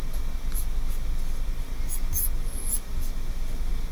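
A few faint, short clicks from computer controls over a steady low room hum, bunched about two to three seconds in.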